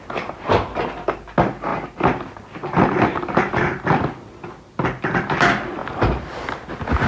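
Irregular plastic knocks and clicks of a Dyson V8 cordless vacuum being handled while its cleaner head is swapped, with one sharp click about five seconds in.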